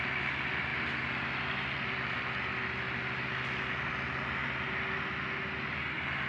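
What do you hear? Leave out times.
Diesel farm tractor engine running steadily and hard, labouring under heavy load as it belches black smoke, heard as an even, unchanging drone.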